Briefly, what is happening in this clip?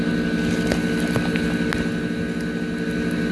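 Steady electrical hum with a few faint clicks.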